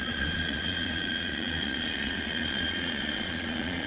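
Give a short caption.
A rail grinding machine grinding the rails of newly laid track with a steady high whine. Over it comes the rumble of a container freight train's wagons rolling past.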